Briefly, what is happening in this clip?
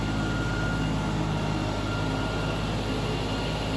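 LS XR3135 compact tractor's diesel engine running steadily as its front loader works, with a thin high whine over the engine note.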